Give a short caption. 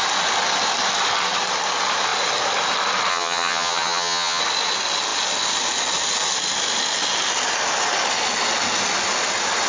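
Model railway train running on its track.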